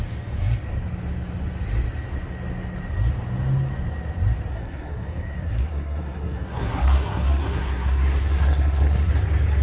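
Semi-truck diesel engines idling with a low, steady rumble; about seven seconds in, a nearby engine gets louder and stays louder.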